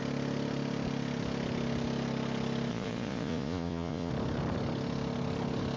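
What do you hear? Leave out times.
Pump boat engine running steadily under way.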